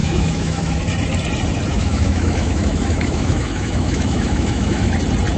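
Water splashing and running steadily into a garden pond.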